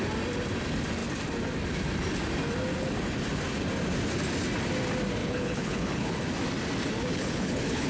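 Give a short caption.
Cars of a Norfolk Southern mixed freight train rolling past at close range: a steady loud rumble and clatter of wheels on the rails.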